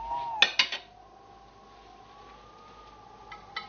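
Crockery clattering in a short burst about half a second in, the loudest sound, with a few lighter clinks near the end. Under it a steady high whistle-like tone runs throughout, wavering slightly in pitch.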